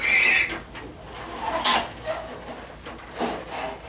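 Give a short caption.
Hard plastic parts of a 1987 Hasbro G.I. Joe Defiant gantry toy rubbing and scraping against each other as the big section is handled and worked apart.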